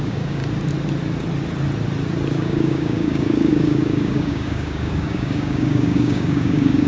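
A steady low engine drone, swelling slightly twice.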